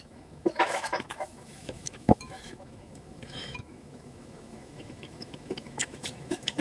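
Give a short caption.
Scattered clinks and knocks of bottles, a glass dipping bowl and chopsticks on a table as vinegar and chili oil are poured into the bowl.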